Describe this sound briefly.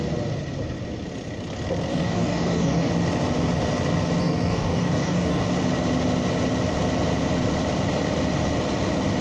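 Mercedes-Benz O305 city bus from 1985 running on its route, heard from inside: its OM407 diesel engine pulls with a steady hum over road noise, under a thin steady high whine.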